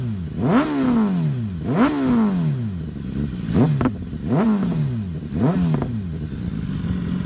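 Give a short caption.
2015 BMW S1000RR inline-four, warm, idling steadily through an Arrow titanium slip-on exhaust with its baffle removed.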